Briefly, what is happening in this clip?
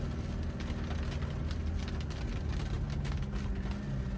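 Car engine and road noise while driving, the engine's pitch rising and falling several times as the car speeds up and slows down.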